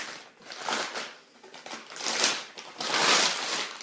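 Plastic piping bag rustling in the hands as it is folded back over itself to be filled, in several short bursts, the longest near the end.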